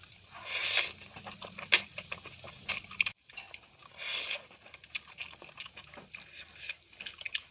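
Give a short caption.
Close-miked eating of Maggi instant noodles: wet chewing and slurping as forkfuls of noodles are drawn into the mouth.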